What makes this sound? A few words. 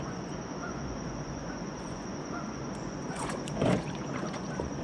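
insects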